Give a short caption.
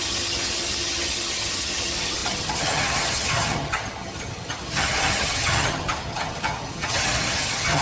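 Steam locomotive letting off steam.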